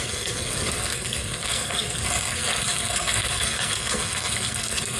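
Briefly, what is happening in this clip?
Oil sizzling steadily in a hot frying pan, with light crackles throughout.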